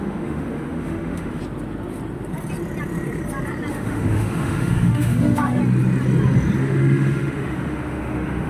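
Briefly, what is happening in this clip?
Roadside traffic noise.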